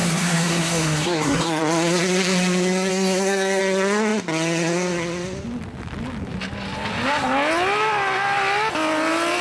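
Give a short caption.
Rally car engines at full throttle, several cars in turn. The revs rise and drop repeatedly through gear changes and lifts.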